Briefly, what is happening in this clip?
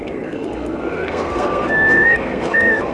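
Steady wind.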